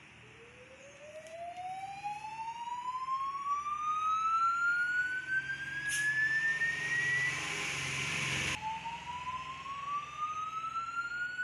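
Siren sound, a single tone rising slowly in pitch for about seven seconds. About eight and a half seconds in it cuts off abruptly, then starts again partway up and rises again.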